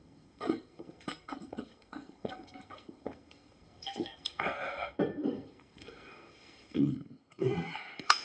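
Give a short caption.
A hungry man eating and drinking: aluminium foil crinkling, chewing, and gulps from a glass bottle, in a run of short, irregular sounds.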